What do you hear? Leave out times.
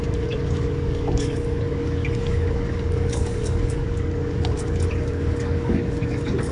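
Water splashing and trickling around a boat, over a steady motor hum that holds one constant pitch throughout.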